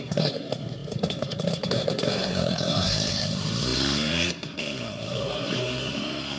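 Yamaha F1ZR two-stroke motorcycle engine through a KY26 SR1 Pro racing exhaust, revved in quick uneven blips with a rapid crackling pulse. It then accelerates away, rising in pitch, breaks briefly about four seconds in, and rises again as it rides off.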